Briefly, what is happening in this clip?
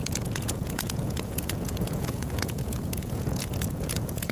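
Steady low rumbling noise with sharp crackles and pops scattered irregularly through it.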